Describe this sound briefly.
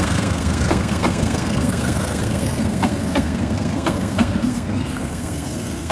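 Indonesian KAI diesel-electric locomotive passing close by with its train.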